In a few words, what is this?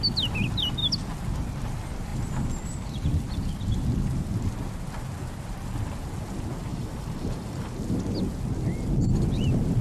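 thunderstorm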